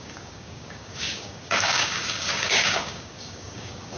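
Paper sheets from between cheese slices rustling and crinkling as the slices are peeled off and laid on bread, a brief rustle followed by about a second of crinkling with one sharper crackle near its end.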